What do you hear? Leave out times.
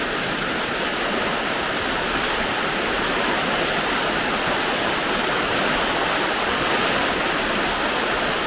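Steady rush of a fast glacial meltwater river's white water, growing slightly louder.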